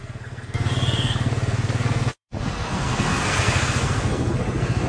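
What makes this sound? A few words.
motorcycle engine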